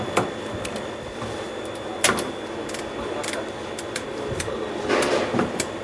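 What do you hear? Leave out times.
Kitchen scissors snipping through the fins of a kasago (scorpionfish): scattered crisp snips and clicks of the blades.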